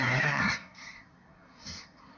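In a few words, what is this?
dog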